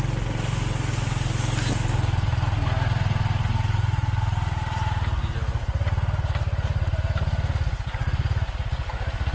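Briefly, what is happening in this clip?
Motorcycle running steadily as it is ridden, heard from on the bike, with a heavy, continuous low rumble.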